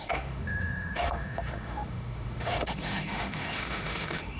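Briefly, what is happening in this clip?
Chef's knife chopping on a wooden cutting board, a couple of sharp knocks.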